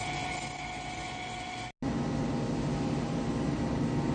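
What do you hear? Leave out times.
Heavy CNC lathe turning a forged steel spindle with flood coolant: a steady cutting noise carrying several high steady tones.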